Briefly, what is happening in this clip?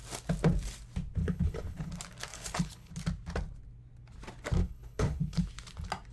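Foil trading-card pack and its cardboard box being handled: irregular crinkling, rustling and light taps as a pack is pulled from the box and torn open.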